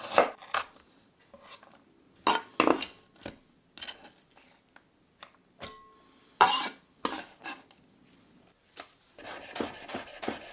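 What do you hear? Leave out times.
Chef's knife cutting a red onion on a wooden chopping board.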